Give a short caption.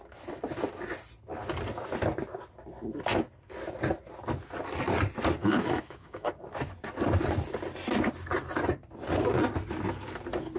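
A cardboard carton of Kinder Joy eggs being torn open and handled: irregular tearing and crinkling with many short sharp clicks and taps.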